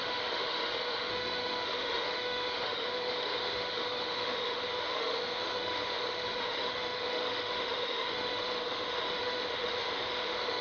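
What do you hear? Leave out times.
A berthed ferry's onboard machinery running: a steady drone with several constant pitched tones on top, like engines or generators idling.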